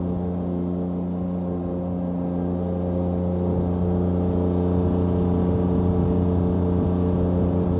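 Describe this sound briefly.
John Deere F935's three-cylinder diesel engine running at a steady speed as the tractor drives and turns.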